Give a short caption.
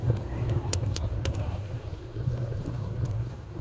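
Wood campfire crackling, with irregular sharp pops scattered throughout, over a steady low rushing noise.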